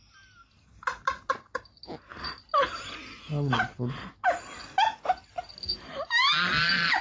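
Persian kitten mewing while playing, a run of short high cries with one longer cry near the end.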